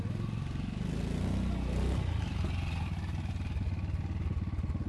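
BSA 350 Otter trials motorcycle engine running with a rapid beat, the throttle opened about one and a half seconds in as the bike climbs a bank, then held steady.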